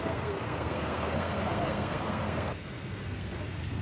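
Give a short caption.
Diesel engine of a backhoe loader running steadily while it clears landslide debris from the road edge, with faint voices in the background.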